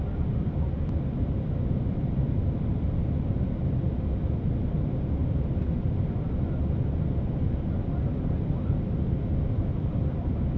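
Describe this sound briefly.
Steady low rumble of cockpit noise in an Airbus A319 rolling slowly after landing, engines at idle.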